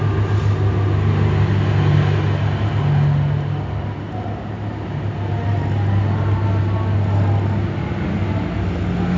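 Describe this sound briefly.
Mother cat purring steadily while her newborn kittens nurse: a continuous low, pulsing rumble that dips and resumes a few times.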